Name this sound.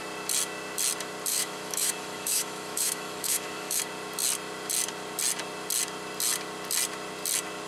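scraping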